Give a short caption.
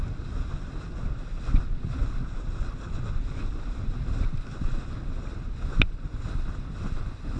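Gusty wind buffeting the microphone over rushing, churning wake water as a kneeboard is towed at speed behind a boat.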